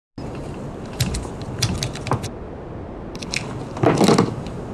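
Scattered plastic clicks and light rattles from handling a Fluke 1736 power logger and its test leads, with a louder clatter about four seconds in.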